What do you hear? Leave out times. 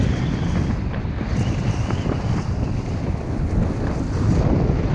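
Wind buffeting a GoPro's microphone as it moves downhill at skiing speed, a heavy steady rumble, with the hiss of skis sliding on snow swelling now and then.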